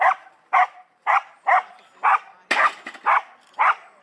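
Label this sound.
dog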